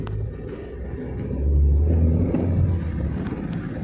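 Car engine and road rumble heard from inside the cabin of a slowly moving car, a low steady rumble that swells about halfway through.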